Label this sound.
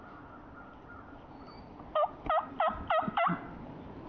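turkey call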